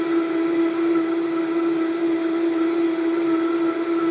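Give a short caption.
Vitamix blender motor running loud and steady at high speed, blending a fruit smoothie.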